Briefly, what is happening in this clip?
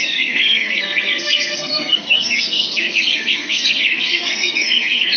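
Many caged songbirds singing at once at a songbird contest, a dense, continuous chorus of rapid chirps, whistles and trills.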